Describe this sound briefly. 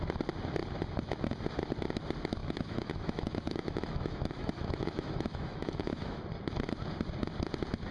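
Fireworks display: a dense, unbroken run of bangs from bursting aerial shells, with crackling mixed in.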